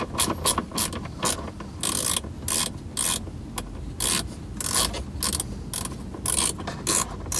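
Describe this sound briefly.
Hand ratchet with a T25 Torx bit clicking in short back-and-forth strokes as it backs out a dash-panel screw.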